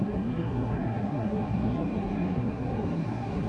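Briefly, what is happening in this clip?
N700-series Shinkansen 'Sakura' train moving past close by at a platform: a steady rumble with a steady electric motor whine held on a few fixed tones.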